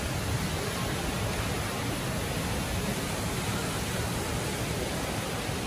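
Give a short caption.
Steady rushing roar of falling water from the Rain Vortex, the tall indoor waterfall at Jewel Changi Airport, an even noise with no breaks.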